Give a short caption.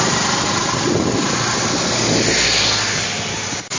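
Motorcycle and scooter engines running on the move, under a steady rushing noise.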